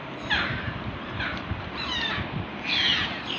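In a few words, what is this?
parrot chick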